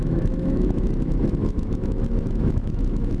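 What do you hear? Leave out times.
Porsche 996 Carrera 2's flat-six engine at track speed, heard from inside the cabin.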